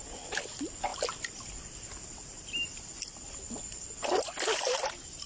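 Water splashing in shallow, muddy floodwater among grass: a couple of short splashes, then a longer, louder bout of splashing about four seconds in.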